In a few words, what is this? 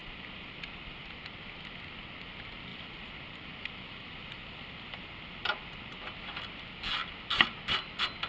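ratchet wrench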